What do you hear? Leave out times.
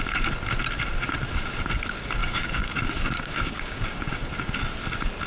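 BMX bike rolling over a rough dirt and gravel road, its parts rattling and knocking irregularly over the bumps above a low rumble, with a faint high tone that comes and goes.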